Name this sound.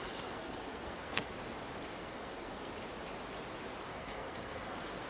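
bird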